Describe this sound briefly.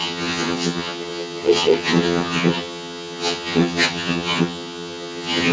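Small fluffy dog panting and huffing in short, irregular bursts while play-fighting with a kitten, with quick scuffles of paws on a woven rug.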